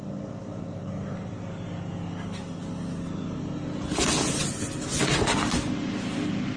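A cardboard product box being handled and turned, with a few short rustles and knocks about two-thirds of the way through, over a steady low hum.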